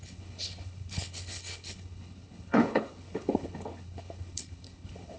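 Aerosol hairspray can spraying, a brief burst at the start and a longer hiss about a second in. Then a sharp knock about three seconds in, followed by a few softer clicks and knocks.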